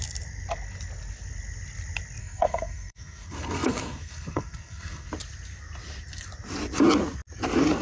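Kitchen knife cutting tomatoes on a plastic chopping board: a few slicing strokes and knocks of the blade on the board, the loudest in the second half. Under them runs a steady high insect trill.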